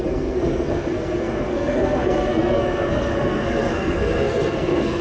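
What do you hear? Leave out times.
Sydney Metro train pulling into the platform, its wheels rumbling steadily.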